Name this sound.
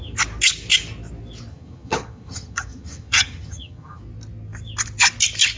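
water splash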